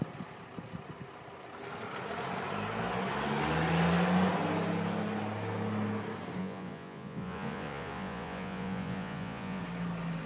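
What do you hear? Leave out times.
Bedford lorry and Land Rover engines running as the vehicles pull away.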